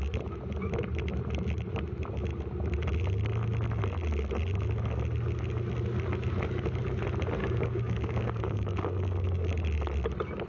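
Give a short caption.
Motorcycle engine running while riding.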